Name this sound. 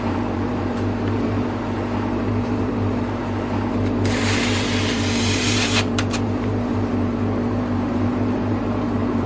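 machine hum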